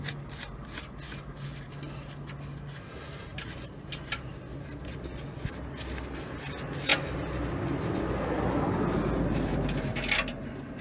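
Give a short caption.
A red high-lift farm jack being pumped.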